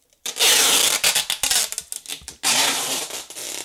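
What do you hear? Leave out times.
Clear adhesive tape being pulled off its roll as it is wound around a washing-machine motor: two long noisy pulls.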